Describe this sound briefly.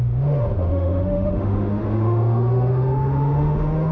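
Toyota Celica ST185's turbocharged four-cylinder accelerating hard, heard inside the stripped cabin.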